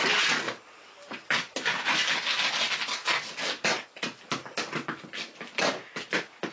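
Quick, uneven panting breaths, several a second.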